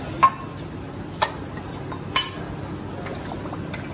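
Steel utensils clinking against a stainless steel bowl and cooking pot: three sharp metallic clinks about a second apart, then a few fainter ticks, over a steady low background hum.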